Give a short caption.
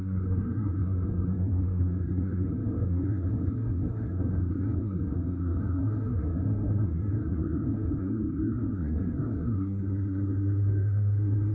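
Honda NC750X motorcycle's 745 cc parallel-twin engine running at a steady cruising speed, heard as a steady low rumble mixed with wind and road noise at a camera mounted by the front wheel.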